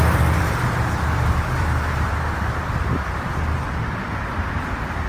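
Cars passing on a city street. One goes by close at the start and fades away, and another comes up near the end, over a steady low rumble of traffic.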